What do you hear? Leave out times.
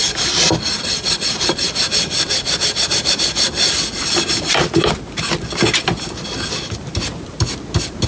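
Stiff paintbrush scrubbing paint onto a twisted wooden spindle in rapid repeated strokes.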